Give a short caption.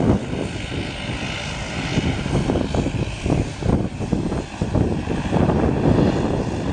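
Jet engines of an Airbus A340 climbing out at takeoff power: a heavy, crackling rumble with a fainter steady whine above it.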